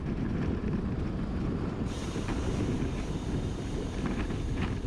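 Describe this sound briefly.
Steady wind rumble on the microphone of a camera riding along on a moving bicycle.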